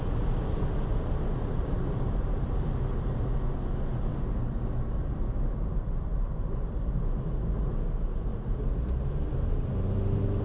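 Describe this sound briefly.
Audi Q2's 2.0 TDI four-cylinder diesel heard from inside the cabin while driving, over steady tyre and road noise.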